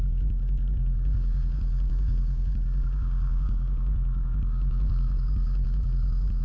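Loud droning performance soundtrack: a heavy, steady low hum with a fast, fluttering crackle over it, and a higher tone joining about two and a half seconds in.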